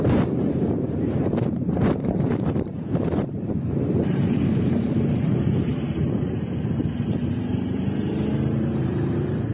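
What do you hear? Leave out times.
Motorcycle riding along a road: engine and road noise with wind buffeting the microphone.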